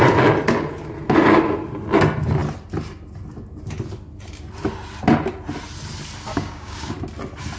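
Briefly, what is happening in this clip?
Large hollow plastic toy dump truck being handled, its dump bed worked up and down: scattered light taps.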